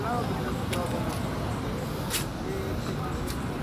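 Street traffic: a steady low rumble of cars and engines, with faint distant voices and three sharp clicks spread through it.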